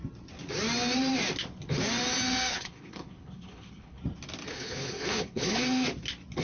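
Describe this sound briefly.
Cordless drill-driver driving screws through a hinge mounting plate into chipboard: four short motor runs in two pairs, each whining up in pitch as the motor spins up, with quiet handling between.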